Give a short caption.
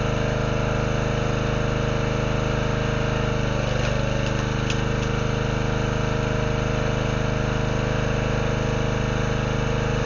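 Small gasoline engine of a hydraulic log splitter running steadily.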